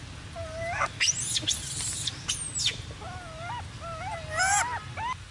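Baby macaque giving a series of high, wavering cries, most of them in quick succession in the second half, with a few sharp high chirps about a second or two in and a steady low rumble underneath.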